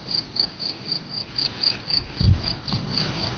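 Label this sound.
cricket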